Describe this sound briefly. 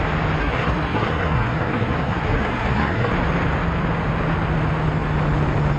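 Yamaha Fazer motorcycle engine running at a steady cruise under heavy wind rush on the microphone.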